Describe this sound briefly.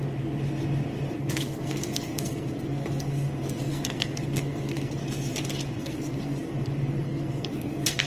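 A paper shipping label and a cardboard parcel being handled: scattered paper rustles and small clicks.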